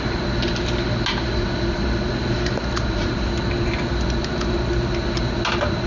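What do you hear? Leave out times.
Scattered clicks and metallic clanks of hand tools.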